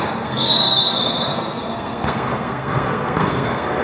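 Gym hall noise with a single steady, high whistle blast lasting over a second, typical of a referee's whistle signalling the serve in a volleyball match. A few light knocks follow.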